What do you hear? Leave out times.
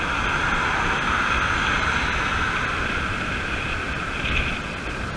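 Steady rush of wind and tyre noise picked up while riding a road bike along a road.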